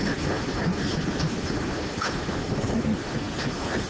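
Indistinct murmur of students talking among themselves in a lecture hall, with one sharp click about two seconds in.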